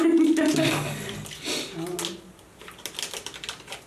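Plastic chocolate-bar wrapper crinkling in a string of small irregular crackles as it is opened, with a person's voice laughing and humming in the first two seconds.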